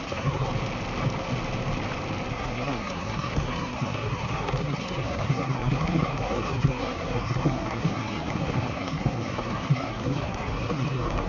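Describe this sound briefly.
Steady cab noise of a box truck at highway speed on a wet road: engine and drivetrain drone with tyres hissing on wet pavement and rain against the windshield, heard from inside the cab.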